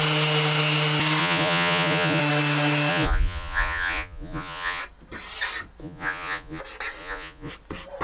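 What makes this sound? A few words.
orbital sander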